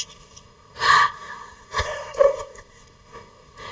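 A person's sharp breath or gasp about a second in, then a brief vocal sound ending in a sharp click about halfway through, the loudest moment; otherwise quiet.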